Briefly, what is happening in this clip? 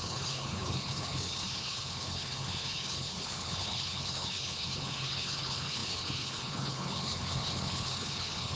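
AgustaWestland AW109 twin-turbine helicopter running on the ground with its rotor turning: a steady high turbine whine over a low, even rotor and gearbox hum.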